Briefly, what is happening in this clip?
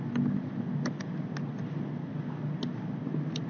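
Computer keyboard keystrokes and mouse clicks, scattered and irregular, over a steady low hum.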